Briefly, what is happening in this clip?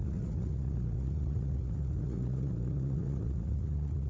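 Yamaha MT-07's 689 cc parallel-twin engine with a Yoshimura exhaust, ridden on the road.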